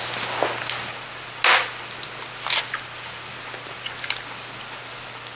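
Wrapper of a small caramel candy crinkling as it is unwrapped by hand, with one sharp crackle about two seconds in as the loudest sound and a few fainter crinkles after.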